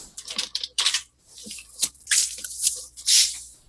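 Typing on a computer keyboard: a run of short, sharp keystrokes at an uneven pace as a short word is typed.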